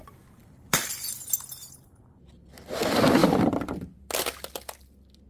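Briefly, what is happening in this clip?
Glass bottles dropped onto paving tiles and shattering, in a series of separate crashes one after another.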